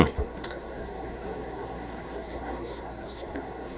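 A man's short "hmm" falling in pitch, then quiet room tone with a few faint clicks about two and a half to three and a half seconds in.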